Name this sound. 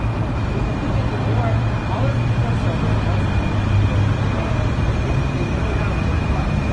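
bus engine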